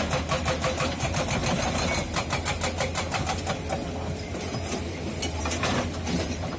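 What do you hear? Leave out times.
Komatsu JTHB210 hydraulic breaker on a Komatsu PC210 excavator hammering rock, a fast, even rattle of chisel blows over the running engine.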